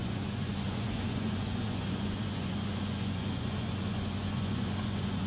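A steady low hum over faint hiss, unchanging throughout, with no distinct events.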